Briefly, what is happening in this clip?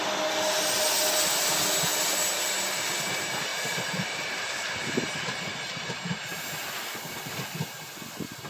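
ÖBB class 4020 electric multiple unit passing at speed.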